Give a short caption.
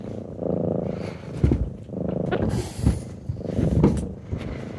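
Kitten purring.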